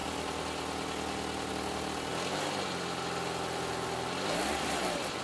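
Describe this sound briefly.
Renault Clio 3 1.2-litre 75 hp petrol engine idling, heard from beside the car, with its intermediate exhaust blown open along the original weld.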